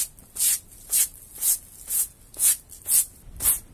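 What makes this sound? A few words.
water scooping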